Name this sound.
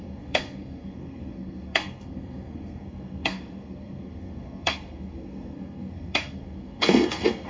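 metronome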